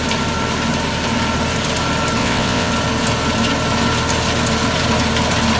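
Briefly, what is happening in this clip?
Tractor engine running with a towed KEFELI KF1800 hazelnut harvester at work, its machinery giving a steady whine over the engine. The sound grows steadily louder as the machine approaches.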